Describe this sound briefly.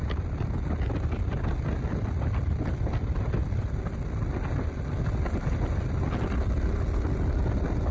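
A vehicle driving along: a steady low engine and road rumble with wind noise over it.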